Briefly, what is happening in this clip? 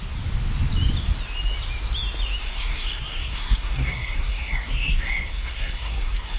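Field ambience: a steady high-pitched insect drone, with gusts of low wind rumble.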